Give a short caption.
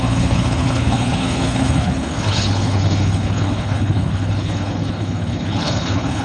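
A vehicle engine running with a steady low hum.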